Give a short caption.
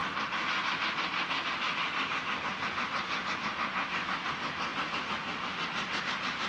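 Three-foot-gauge steam locomotive working a train, its exhaust beating in a rapid, steady rhythm with hiss.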